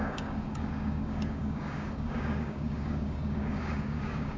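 Motorcycle engine running steadily at an even, unchanging pitch.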